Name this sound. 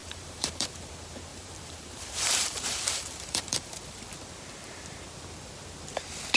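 pumpkin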